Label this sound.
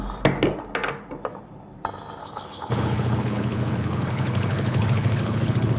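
motorcycle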